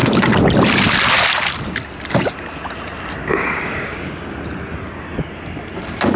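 A small bass splashing at the water's surface beside the boat as it is reeled in and swung aboard, with a few sharp knocks near the end.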